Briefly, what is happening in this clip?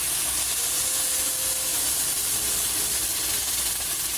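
Just-boiled water poured into a hot pan of fried bulgur, chicken and carrots, hissing and sizzling steadily as it hits the hot oil.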